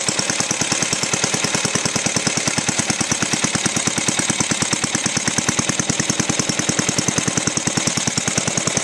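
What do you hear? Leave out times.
Cast-iron Briggs & Stratton single-cylinder four-stroke engine, fitted with a glass head, running steadily on natural gas: a rapid, even stream of firing pulses.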